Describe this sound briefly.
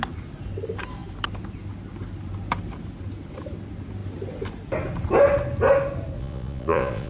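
Sharp clicks and taps of hard plastic toy car parts being handled, an axle pushed through the chassis and a wheel fitted.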